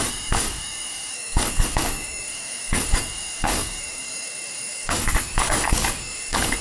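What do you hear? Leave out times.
English springer spaniel smacking and clicking his mouth and tongue, working at peanut butter stuck to the roof of his mouth.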